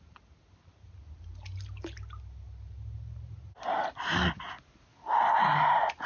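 Heavy breathing close to the microphone. Several long, loud breaths come at about one-second intervals, starting about three and a half seconds in. Before them there is a faint low rumble and a few soft snaps.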